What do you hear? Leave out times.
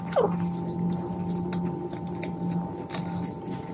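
Small children's scissors snipping through a folded circle of coloured paper: quiet, irregular snips.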